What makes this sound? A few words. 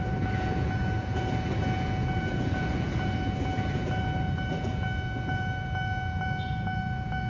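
train horn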